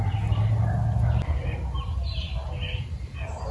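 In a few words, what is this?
bird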